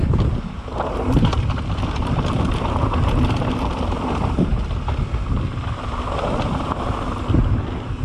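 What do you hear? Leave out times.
Mountain bike descending a rough dirt trail: the drivetrain and frame click and rattle, the tyres run over dirt and rock, and there are sharp knocks over bumps.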